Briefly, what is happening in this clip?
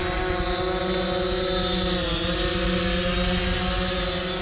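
DJI Phantom 4 quadcopter drone hovering close by.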